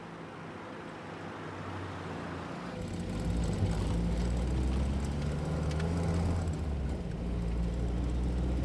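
Car engine running, heard from inside the cabin as the car drives along. About three seconds in it gets louder, with a deeper, fuller drone.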